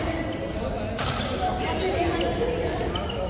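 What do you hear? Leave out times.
Badminton racket strings striking a shuttlecock during a rally: two sharp cracks.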